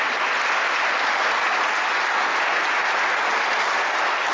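Audience applauding, a steady dense clapping that holds at an even level throughout.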